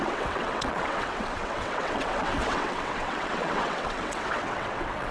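Steady rushing of flowing river water, with a few faint ticks.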